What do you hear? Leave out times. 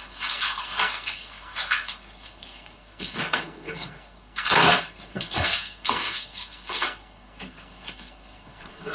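Household handling sounds of rubbish going into a plastic-lined pedal bin: a series of knocks and clatters as plant pots and cuttings are tipped off a wooden board.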